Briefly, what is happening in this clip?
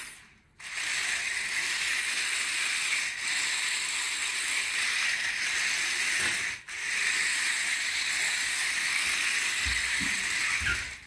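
Toy RC stunt car's small electric motors and gears running with a steady high hiss as it spins and rolls by itself in auto-rotate mode on a hard floor.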